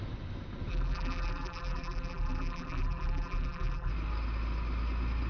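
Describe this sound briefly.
Heavy truck's diesel engine and road noise heard from inside the cab while driving.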